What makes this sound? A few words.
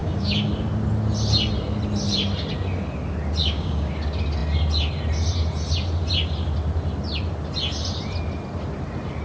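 songbird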